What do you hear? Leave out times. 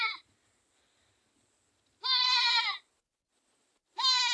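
Goats bleating.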